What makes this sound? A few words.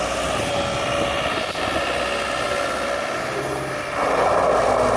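skid steer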